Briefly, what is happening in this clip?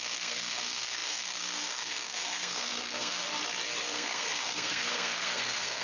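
Handheld fiber laser in remote cleaning mode ablating mill scale off a steel plate.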